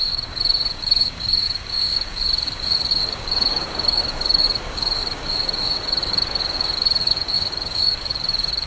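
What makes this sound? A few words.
cricket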